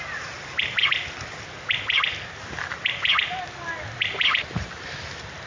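Common quail giving its three-note call (one note, then two quick ones) five times, about once a second, the call that quail netters use to draw birds to the net.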